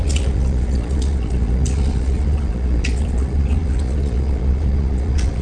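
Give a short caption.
Close-up chewing and small irregular clicks of people eating crispy fried fish by hand, over a steady low hum.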